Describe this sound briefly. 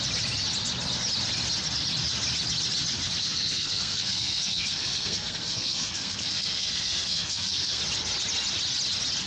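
Many small birds chirping at once in a dense, continuous chorus of high chirps.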